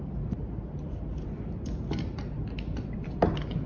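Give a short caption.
Light clicks and knocks of small hard objects being handled.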